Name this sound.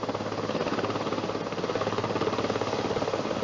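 helicopter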